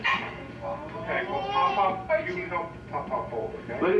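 A newborn baby fussing, with a few short cries that waver in pitch, heard through a TV speaker.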